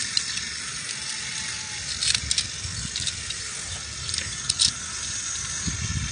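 A few light metallic clicks and rattles from hinged metal antenna rods being handled and unfolded. Underneath runs a low wind rumble on the microphone that grows stronger near the end.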